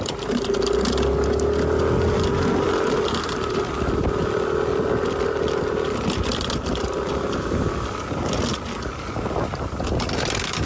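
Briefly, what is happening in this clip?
Motor scooter riding along a rough dirt road: the engine's steady drone mixed with low wind and tyre rumble.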